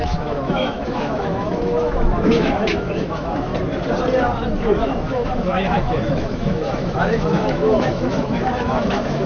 naplouse - traveling dans le souk
8 December 2011, 14:19